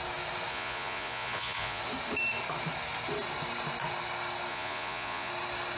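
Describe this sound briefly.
A few light knocks and taps of tools and parts being handled on a silicone-matted workbench, over a steady low hiss with a faint hum.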